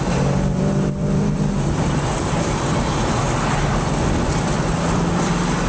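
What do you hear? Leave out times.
Dodge Dart GT engine and exhaust at steady highway cruise, a continuous low drone that shifts in pitch a few times, with road and wind noise, heard from inside the cabin. The engine sounds healthy and is running strong.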